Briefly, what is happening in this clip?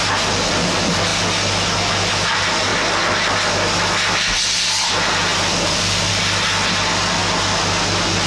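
High-velocity dog dryer (force blower) running steadily, blowing air through its corrugated hose onto a wet dog's coat: a continuous rush of air over a steady low motor hum.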